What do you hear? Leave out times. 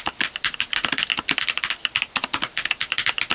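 Steady two-handed typing on a stock NovelKeys NK87 Entry Edition keyboard fitted with well broken-in Kailh Cream linear switches and Cherry-profile dye-sub PBT keycaps.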